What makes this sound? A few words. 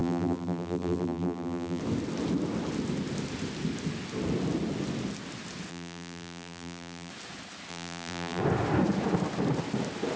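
thunder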